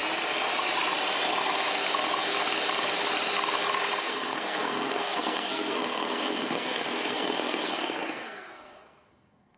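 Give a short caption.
A few light clicks.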